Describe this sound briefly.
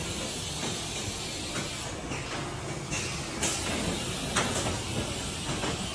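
Plywood production line machinery running: a steady motor hum and hiss with irregular sharp clacks and knocks from the machines and conveyor.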